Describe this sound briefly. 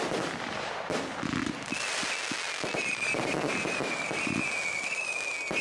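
Fireworks display: a rapid run of sharp pops and crackles.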